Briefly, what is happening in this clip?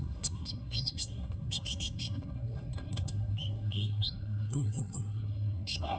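Van Hasselt's sunbird (kolibri ninja) chirping: many short, high-pitched notes and sharp upward-flicked chips in irregular bursts.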